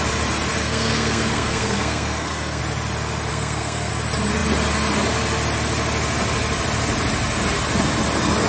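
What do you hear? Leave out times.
Hydraulic scrap car shell baler running steadily through a pressing cycle, its lid and compression rams moving.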